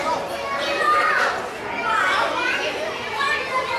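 Children's voices, high-pitched and continuous, as of children talking and calling out while they play.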